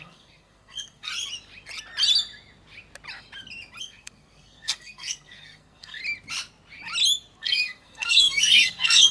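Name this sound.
lorikeet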